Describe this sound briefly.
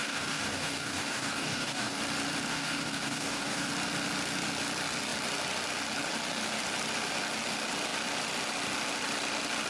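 Electric jigsaw running and cutting clear acrylic sheet along a curved outline: a steady machine buzz with a constant high whine.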